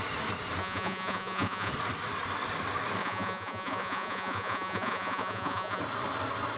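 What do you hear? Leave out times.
Cordless drill driving a large bi-metal hole saw through the sheet-steel front wing of a Toyota Hilux.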